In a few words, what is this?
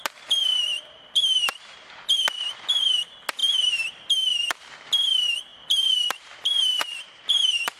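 firework battery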